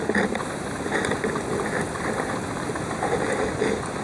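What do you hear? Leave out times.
Muffled underwater sound heard through a waterproof camera housing: a steady wash of moving water with many irregular clicks and knocks.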